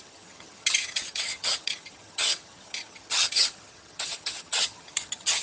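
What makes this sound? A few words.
spray paint can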